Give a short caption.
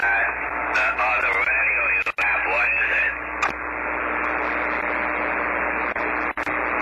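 CB radio receiver on channel 38 lower sideband: steady static hiss limited to the voice band, with a few faint steady whistles.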